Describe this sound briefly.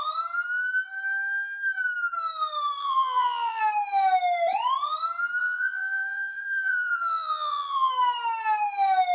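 Police siren wailing.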